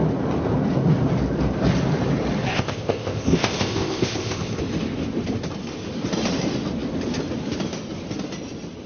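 Railway carriage running on the rails, its wheels clattering, as a steady noise that slowly fades out toward the end.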